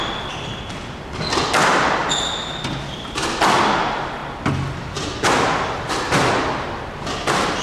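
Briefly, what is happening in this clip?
Squash ball being struck by rackets and hitting the court walls in a continuing rally.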